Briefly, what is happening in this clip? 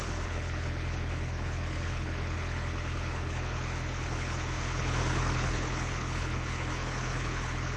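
Case IH 4230 tractor's diesel engine idling steadily.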